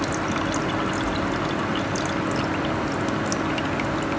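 Milk pouring steadily from a glass jug into a stainless-steel pot of hot milk.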